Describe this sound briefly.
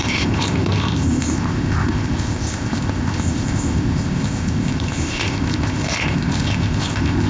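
A dog chewing and gnawing on a raw pork rib, with a few sharp crunches of bone at irregular moments.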